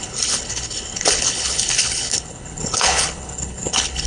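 Footsteps crunching over broken tiles and rubble: several uneven steps about a second apart, the loudest about two and a half seconds in.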